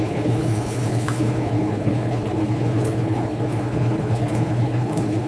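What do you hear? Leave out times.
Steady electric motor hum, even and unchanging, with faint scattered snaps and rustles of leafy greens being picked off their stems by hand.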